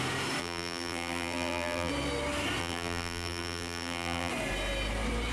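Hino dump truck's diesel engine running hard at high revs under heavy load as the truck labours in deep mud, with a high whine over the engine.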